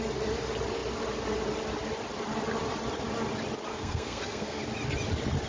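Agitated uruçu stingless bees buzzing at the hive, one steady buzz that fades away in the first couple of seconds, over a faint hiss. From about four seconds in come low rumbles of wind or handling on the microphone.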